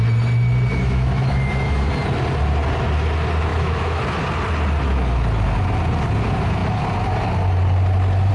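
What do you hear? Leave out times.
Busy road traffic: a truck's diesel engine running close by.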